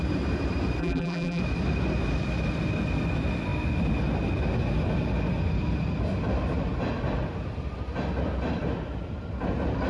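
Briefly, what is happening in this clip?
Paris Métro train running between stations, heard from inside the carriage: steady wheel-on-rail rumble with a long, steady high wheel squeal, and two short hissing bursts.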